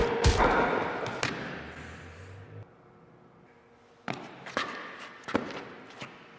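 Fight-scene impact sounds: hard hits and a body slamming onto a concrete floor at the start, with a deep thud and a noisy tail that dies away over a couple of seconds. A few more sharp thuds follow about halfway through.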